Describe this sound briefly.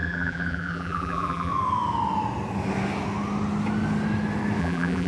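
Fire truck sirens wailing.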